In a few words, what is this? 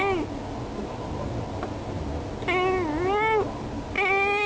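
cat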